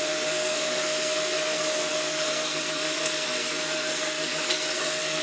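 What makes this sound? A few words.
mixer grinder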